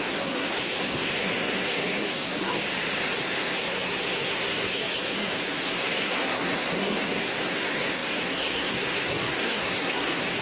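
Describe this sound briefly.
High-pressure washer lance spraying water against a tractor's bodywork and wheels.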